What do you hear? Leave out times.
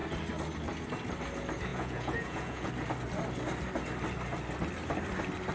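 Harrison Machine Works steam traction engine running as it drives past, with a steady mechanical clatter from its running gear.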